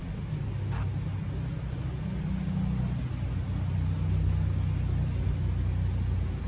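Steady rain falling, with a vehicle passing on the wet street beyond the gate: a low engine and tyre rumble swells about two seconds in and eases near the end.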